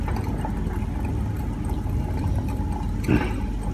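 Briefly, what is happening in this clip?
Steady low electrical hum of two electric laboratory hot plates running.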